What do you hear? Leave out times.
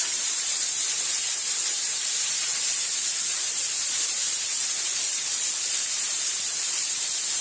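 Small waterfall, a thin stream falling onto rocks and into a pool, making a steady high-pitched hiss of splashing water.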